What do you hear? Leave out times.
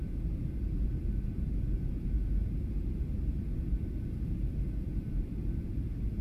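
Cabin noise of a Skymark Boeing 737-800 in flight, heard from a window seat over the wing: the jet engines and airflow make a steady deep rumble that grows slightly louder over the half-minute, with a faint thin whine coming and going above it.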